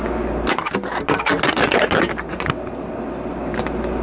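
Steel tape measure being handled: a quick run of sharp clicks and rattles of the blade and case, starting about a second in and stopping by the middle.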